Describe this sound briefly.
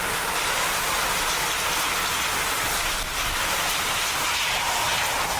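Hurricane wind blowing hard across the microphone as a low, steady rumble.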